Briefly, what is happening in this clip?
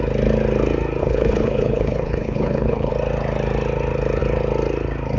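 Hyundai walk-behind rotary tiller's engine running steadily under load as its tilling blades churn through the soil.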